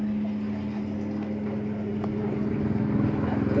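A motor running with a steady low hum.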